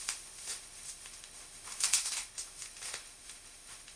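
Parcel packaging crinkling and tearing in short, irregular crackles as it is worked open, with the sharpest rip about two seconds in.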